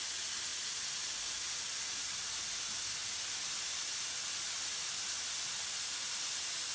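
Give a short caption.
Steady, high-pitched hiss of the air assist blowing compressed air through the CO2 laser head's nozzle as it cuts plywood.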